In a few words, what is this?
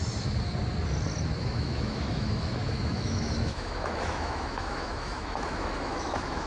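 insects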